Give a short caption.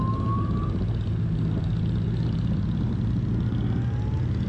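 Yamaha MT-09's inline three-cylinder engine running steadily at moderate road speed.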